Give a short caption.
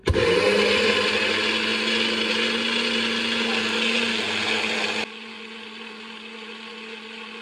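NutriBullet personal blender: a few knocks as the cup is pressed onto the base.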